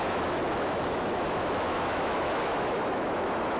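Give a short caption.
Steady, loud rush of wind and propeller noise on the onboard camera of an RC model Piper L-4 Grasshopper cruising in flight, with no changes in throttle.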